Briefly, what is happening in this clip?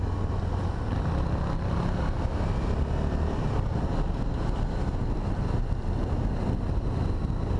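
Honda XRE 300's single-cylinder engine running steadily while riding a dirt road, with wind buffeting the microphone.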